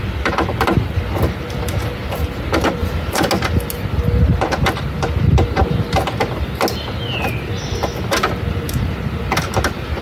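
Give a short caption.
Irregular clicks, taps and knocks of a car's rear license plate and its frame being handled and screwed on against the trunk lid, over a low steady background rumble.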